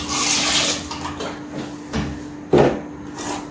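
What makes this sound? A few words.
liquid pouring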